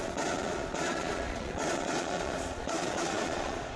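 Marching band percussion, drums with cymbals, striking a slow beat about once a second, each hit ringing on.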